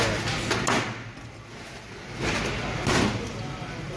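Heavy knife chopping down through a bone-in section of mahi-mahi onto a plastic cutting board: four sharp chops, the loudest a little past the middle.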